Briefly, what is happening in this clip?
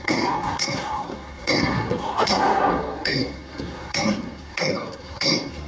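Hammer blows on a steel chisel cutting a groove for electrical conduit into a brick wall.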